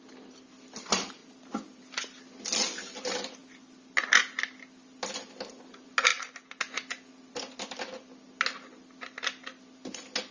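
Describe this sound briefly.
Irregular clicks and light clattering of plastic parts as short bolts are pushed into 3D-printed ammo clips and the clips are slid into a 3D-printed mini-bow magazine. A faint steady hum sits underneath.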